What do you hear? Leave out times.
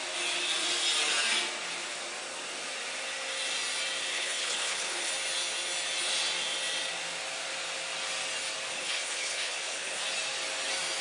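Stainless steel being worked with tools: continuous grinding and rubbing that rises and falls.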